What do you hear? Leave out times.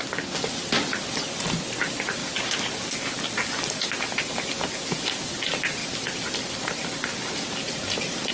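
Domestic cat chewing on a raw baby rabbit carcass.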